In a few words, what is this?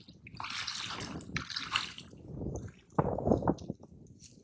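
water splashing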